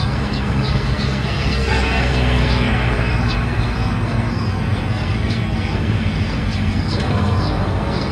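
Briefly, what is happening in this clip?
Low, steady hum of a running engine or nearby traffic.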